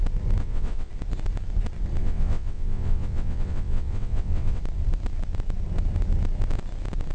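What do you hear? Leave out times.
Gillig transit bus running along a street, heard from inside the cabin: a steady, loud low rumble of engine and road noise, with air rushing against the microphone.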